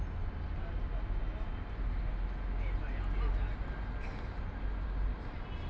上海浦東新區 - in the square
Sitting in the square next to the, Discharge, The crowd, Traffic Sound, Binaural recording, Zoom H6+ Soundman OKM II